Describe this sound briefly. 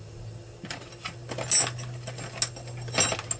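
Metal tools and engine parts clinking and clattering on a workbench in a handful of separate short bursts.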